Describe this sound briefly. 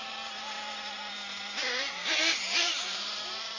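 Small two-stroke engine of a radio-controlled car running at a steady high pitch.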